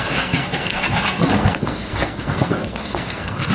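An English bulldog puppy and a small black-and-white dog playing, with panting breath and scrabbling on a tile floor. There is one sharp click about one and a half seconds in.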